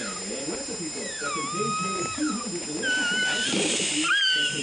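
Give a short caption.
Newborn chihuahua puppy crying.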